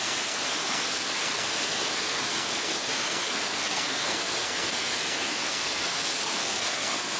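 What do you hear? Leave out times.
Waterfall pouring into its plunge pool: a loud, steady hiss of falling water.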